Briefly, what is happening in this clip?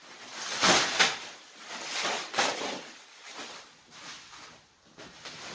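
Plastic packaging and bubble wrap crinkling and rustling in several bursts as it is pulled off a new barbell.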